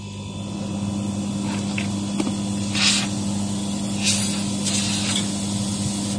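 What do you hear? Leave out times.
Clatter of tools and copper tubing being handled.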